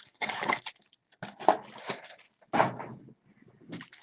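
Trading-card pack wrappers crinkling and tearing, with cards being handled, in about four short irregular bursts as packs are opened.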